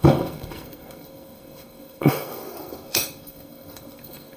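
Metal parts of a rotary table being handled on a workbench: a knock just after the start, another about two seconds in, and a sharp, louder metallic click a little after three seconds.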